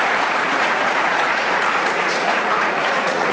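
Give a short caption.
A large audience of students applauding, dense steady clapping.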